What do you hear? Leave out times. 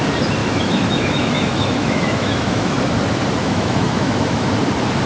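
Steady rushing of a fast-flowing stream.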